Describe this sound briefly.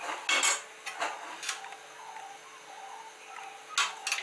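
A steel spoon clinks and scrapes against a steel kadhai and small steel bowls as halwa is ladled out.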